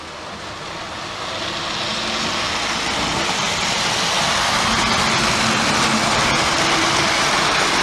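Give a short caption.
American Flyer prewar 572 4-8-4 tinplate toy steam locomotive running with its cars on O gauge track: a steady rushing noise of motor, gears and wheels on the rails.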